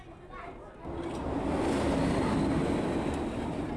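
A Test Track ride vehicle passing on the elevated outdoor track overhead: a rush of wheels and air that swells from about a second in, peaks midway and fades.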